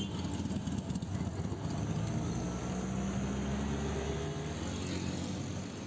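Auto-rickshaw engine running steadily as it drives along a road, heard from inside the open cab with road and traffic noise.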